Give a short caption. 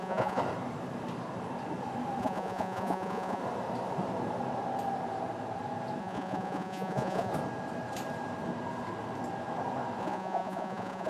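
Kintetsu 9020 series electric train with Mitsubishi IGBT-VVVF traction equipment running at speed: a steady rumble with a steady whine from the traction motors.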